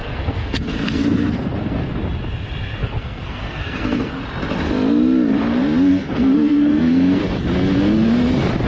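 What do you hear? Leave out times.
A small engine revving up and down as the throttle is worked over rough ground, under heavy wind noise on the microphone.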